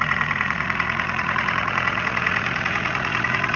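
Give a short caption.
1981 Volkswagen Rabbit pickup's 1.6-litre IDI turbo diesel idling steadily, with a steady high whine from its VNT15 turbocharger.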